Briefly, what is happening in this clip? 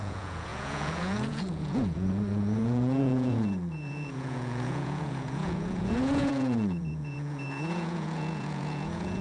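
Brushless motors and propellers of an Armattan Rev2 FPV quadcopter, heard from the onboard camera, whining up and down in pitch with the throttle over a rush of air.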